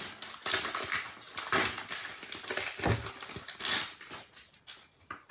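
Irregular crackling and rustling broken by sharp clicks, thinning out near the end.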